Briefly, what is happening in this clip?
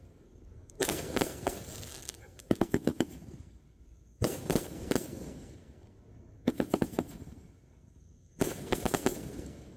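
A Morbius 150-shot firework cake firing.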